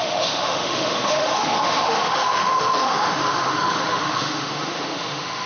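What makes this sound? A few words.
vehicle engine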